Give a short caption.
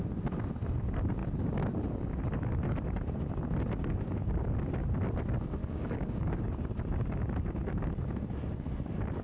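Wind buffeting the microphone of a vehicle travelling along a road, over a steady low rumble from the vehicle, with many short knocks and rattles running through it.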